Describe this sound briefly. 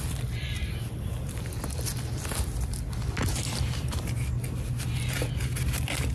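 Weeds being pulled by hand from soft, rain-damp soil: faint tearing and rustling of roots and leaves.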